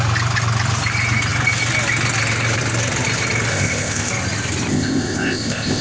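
Steady low hum of an idling truck engine under the overlapping chatter of a market crowd, with a faint high whine for a couple of seconds about half a second in.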